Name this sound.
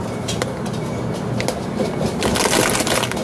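plastic bag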